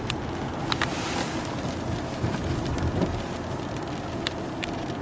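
Steady road noise inside a moving car's cabin, with a handful of sharp ticks from raindrops striking the windshield.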